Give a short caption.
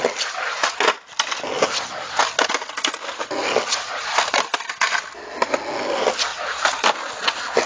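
Skateboard sounds: polyurethane wheels rolling on concrete, broken by many sharp cracks of tail pops, landings and board slaps.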